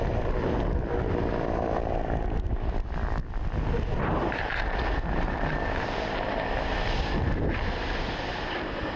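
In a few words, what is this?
snowboard in snow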